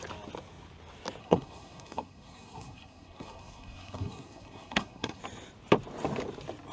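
Canoe and wooden paddle knocking and scraping against a plastic floating dock as the canoe is pushed off, with several sharp, hollow knocks spread through the clip, the loudest about one and a half seconds in and about five and a half seconds in.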